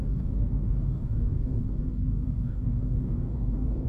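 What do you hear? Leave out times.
Steady low rumble with a faint steady hum, like a vehicle running.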